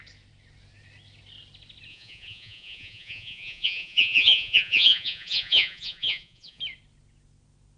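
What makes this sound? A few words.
bird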